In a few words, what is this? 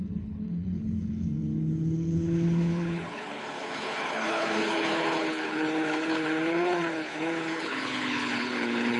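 race car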